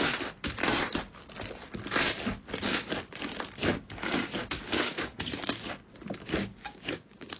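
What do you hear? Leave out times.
Thick green slime squished and kneaded by hand, crackling and popping densely.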